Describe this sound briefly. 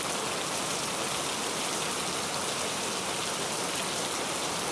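Recorded rain: a steady, even hiss of rainfall with faint scattered drop ticks.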